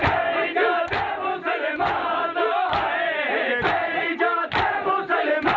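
A crowd of men chanting a lament together while beating their chests in matam, the open-handed blows on bare chests landing in unison about once a second.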